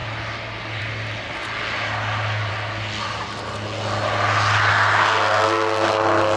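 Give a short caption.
North American OV-10B Bronco twin-turboprop aircraft landing.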